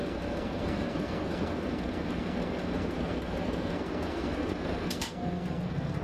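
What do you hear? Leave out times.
LDH1250 diesel-hydraulic locomotive engine start-up heard from the cab.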